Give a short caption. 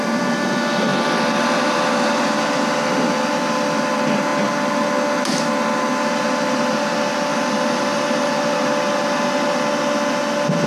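PrimeWeld MIG180 MIG welder's cooling fan running with a steady hum.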